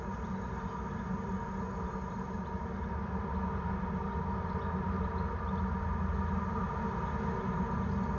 Jasonys, Lithuania, two tubes
small omni mics in two metallic tubes - remains from some kind of soviet kindergarten "toys"